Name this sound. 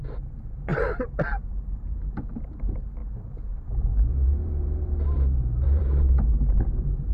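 car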